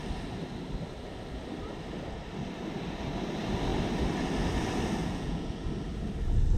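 Gentle ocean surf washing on a sandy beach, swelling briefly about three and a half seconds in, with wind buffeting the microphone in a low rumble near the end.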